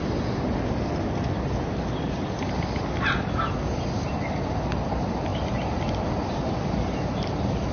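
Steady low outdoor background noise, with a brief high chirping call about three seconds in.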